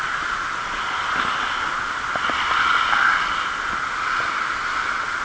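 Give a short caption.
Bicycle riding on a wet street: a steady hiss of tyres and moving air, with a few faint clicks from the bike.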